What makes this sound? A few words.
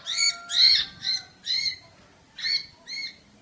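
bulbul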